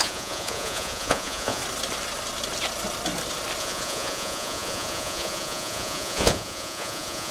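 A vehicle engine idling steadily, with a few short knocks and one louder sharp knock nearly six and a half seconds in.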